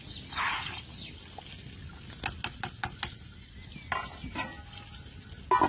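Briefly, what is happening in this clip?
A pot of broth bubbling over a wood fire.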